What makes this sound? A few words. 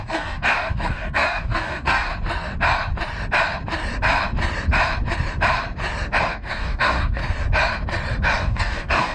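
breathing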